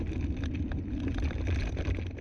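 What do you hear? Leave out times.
Scooter riding over a bumpy dirt trail: a steady low rumble with many short rattles and crunches as the tyres and frame go over the ground.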